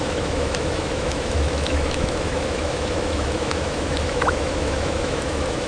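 Water trickling steadily, with scattered small drips and two short rising plinks of drops falling into water, one right at the start and one about four and a half seconds in.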